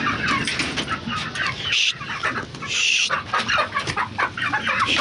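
A flock of domestic chickens clucking busily while feeding on wheat grain, many short clucks overlapping, with two short rustles about one and a half and two and a half seconds in.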